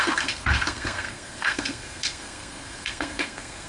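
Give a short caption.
Scattered light clicks and crackles of a thin plastic orchid pot and roots being handled and pulled apart.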